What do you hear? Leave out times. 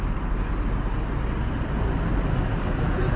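Night-time city traffic at an intersection: a steady hum of cars.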